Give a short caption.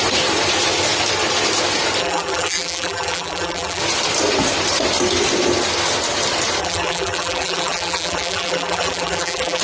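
Water bubbling steadily in a steel stock pot with chicken pieces in it, a continuous hiss, with a few sharp clinks of metal tongs against the pot.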